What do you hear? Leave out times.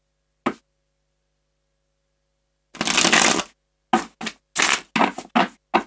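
A tarot deck being shuffled. A single card click.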